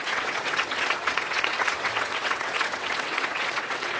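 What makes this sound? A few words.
applause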